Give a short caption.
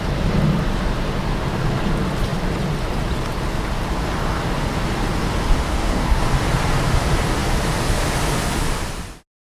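A steady rushing noise like surf or wind.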